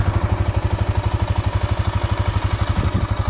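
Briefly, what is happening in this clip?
Suzuki DR-Z400S's single-cylinder four-stroke engine idling steadily.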